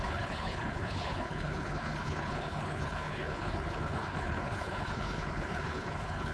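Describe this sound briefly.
Steady mechanical drone of ferry engines running, a constant hum with a held tone.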